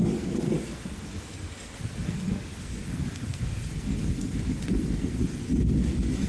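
Wind buffeting the microphone: a low, gusty rumble, swelling about half a second in and again about five and a half seconds in.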